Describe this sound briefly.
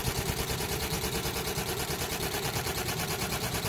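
30-watt fiber laser engraver etching ceramic tile: a steady, rapid buzzing with a hissy high edge as the beam's scanning head sweeps back and forth over the design.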